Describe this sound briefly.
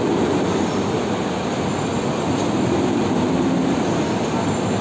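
Steady heavy-machinery rumble in a hydro powerhouse, swelling and easing slowly, with no clear strikes or knocks.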